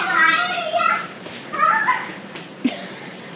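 A baby vocalising in high-pitched squeals and babble for the first second or so and again briefly about two seconds in, then a few short sharp taps near the end.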